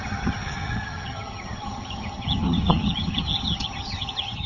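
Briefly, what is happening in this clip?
Birds calling in a dense run of short chirps over a steady insect drone.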